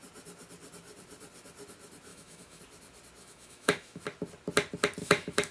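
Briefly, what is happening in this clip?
Wax crayon colouring on paper, a soft, steady rapid scratching of back-and-forth strokes.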